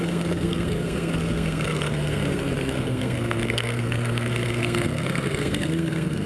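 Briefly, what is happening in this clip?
Racing snowmobile engine heard from on board, running hard under a haze of wind and track noise.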